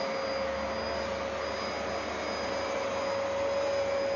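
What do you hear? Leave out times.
Vax upright carpet washer running continuously: a steady motor whine over the hiss of suction, its pitch shifting slightly a couple of times.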